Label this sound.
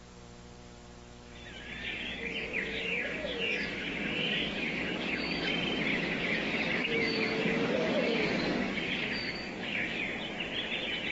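birds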